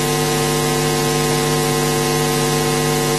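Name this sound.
mains hum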